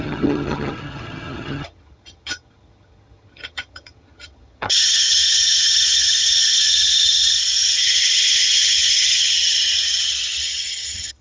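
A drill press runs as its bit bores into a steel plate, cutting off about one and a half seconds in, followed by a few light clicks of metal being handled. About four and a half seconds in, an angle grinder's disc bites into steel with a loud, high, even grinding noise that stops abruptly near the end.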